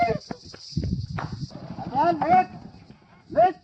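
A long wooden stick striking the ground and mat several times in the first second and a half, between short shouts.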